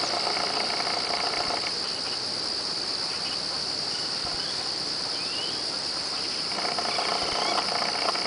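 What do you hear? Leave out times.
Steady, high-pitched insect chorus.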